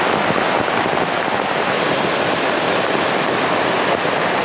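Muddy floodwater of a river swollen by torrential rain, rushing and churning in a steady, noisy wash.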